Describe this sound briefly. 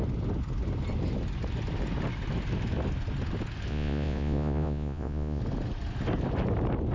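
Grey Ferguson tractor engine running steadily while pulling a plough, heavily buffeted by wind on the microphone for the first part.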